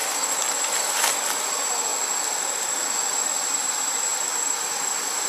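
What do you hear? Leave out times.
Steady insect chorus in tropical woodland.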